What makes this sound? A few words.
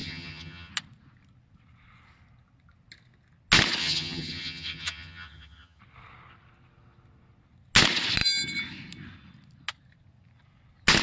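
rifle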